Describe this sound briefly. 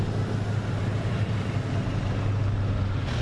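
Supercar engines running at low speed as cars pull through the street one after another.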